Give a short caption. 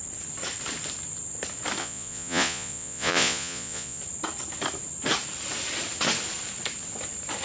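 Steady high-pitched drone of insects, broken by scattered rustles and crunches as oil palm fronds are pruned with a long-pole sickle (egrek) and trodden underfoot on the cut fronds.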